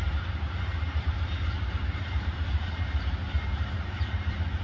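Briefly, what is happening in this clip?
Amtrak GE P42DC diesel locomotive running with a steady low rumble as it rolls slowly along the track.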